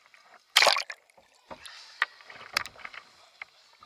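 Water splashing and sloshing around a kayak as it tips over and is rolled back upright with a Greenland paddle. A loud splash comes about a second in, followed by smaller splashes and knocks of the paddle and hull.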